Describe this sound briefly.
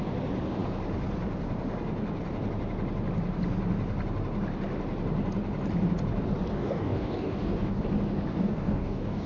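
Steady wind and water noise around a small skiff drifting on a choppy sea, with a low, even hum underneath.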